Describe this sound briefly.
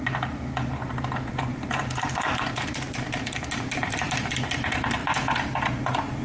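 Rapid, irregular plastic clicks and taps from a mechanical keyboard being handled while its case screws are driven in with a small screwdriver.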